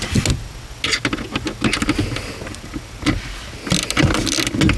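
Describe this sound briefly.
Irregular metallic clinks and taps of a 10 mm wrench working the instrument-binnacle bolts under a car's dashboard.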